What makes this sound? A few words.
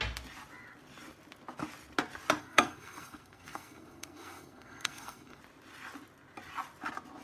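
spoon stirring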